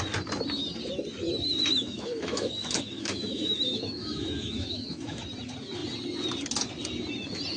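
Domestic pigeons cooing continuously, with a thin, wavering high twitter over it and scattered sharp clicks and taps from birds moving about.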